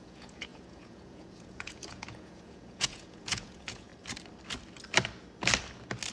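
Plastic fork clicking and scraping against a plastic takeout container while spearing salad: a run of short, sharp clicks starting about one and a half seconds in, the loudest a little before the end.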